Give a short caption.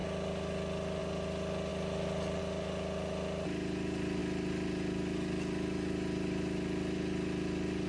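A few ratchet-wrench clicks as bolts are tightened.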